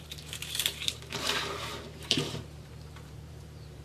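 Plastic deco mesh rustling and crinkling as it is curled and pressed by hand, with a short sharp click a little over two seconds in.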